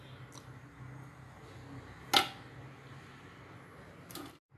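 Woven idiyappam trays being stacked in a steel steamer pot: one sharp knock about halfway through and a softer one near the end, over a low steady hum.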